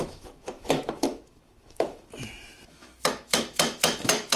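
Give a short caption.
Hammer blows on a snowmobile's front suspension control arm, driving it loose: a few scattered strikes.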